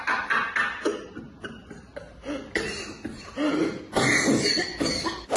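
A person laughing in hoarse, cough-like bursts, in quick runs with short breaks between them. A sharp click near the end.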